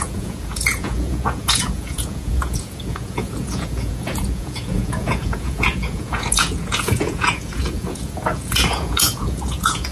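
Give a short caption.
A person chewing and biting a mouthful of nasi ambeng close to the microphone, with irregular small clicks and crunches.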